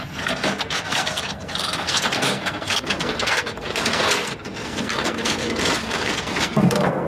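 Linked machine-gun ammunition belts rattling and clinking as they are handled and fed into the gun, a dense, irregular run of metallic clicks. Near the end, a steady low hum comes in under the clicking.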